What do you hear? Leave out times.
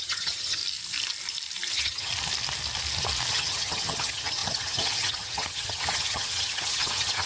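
Turmeric-coated lais catfish deep-frying in hot oil in a wok over a wood fire.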